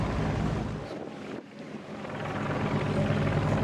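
Supermarine Spitfires' piston aero engines running on the ground, propellers turning, a steady low drone. The sound drops away briefly about a second in, then comes back at full level.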